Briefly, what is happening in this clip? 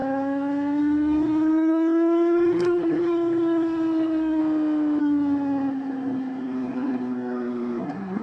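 Yamaha R6 sport bike's inline-four engine heard from the rider's seat while riding.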